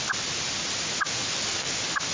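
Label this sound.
partridge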